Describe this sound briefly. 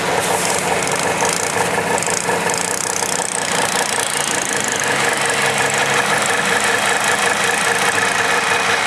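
Snowmobile engine running at a steady idle.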